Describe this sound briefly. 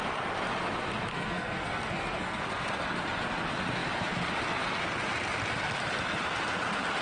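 Model trains rolling along the track close by.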